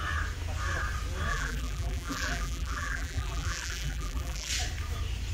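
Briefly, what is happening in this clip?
Crows cawing outdoors.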